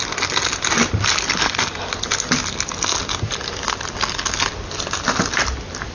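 A small plastic zip bag of polymer-clay canes crinkling faintly as it is handled, with scattered light crackles and a few sharper ticks.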